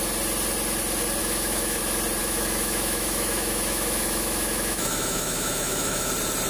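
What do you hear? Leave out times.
Large band sawmill running steadily as its blade cuts through a log of old acacia wood.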